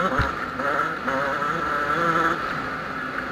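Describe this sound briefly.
A Kawasaki KX two-stroke motocross bike accelerating hard.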